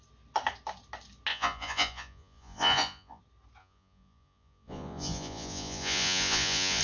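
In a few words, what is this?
frying pan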